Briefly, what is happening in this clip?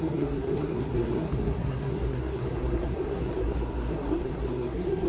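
Interior ride noise of a New Flyer DE60LFR diesel-electric hybrid articulated bus under way, its Cummins ISL six-cylinder diesel and Allison EP50 hybrid drive running under a steady rumble.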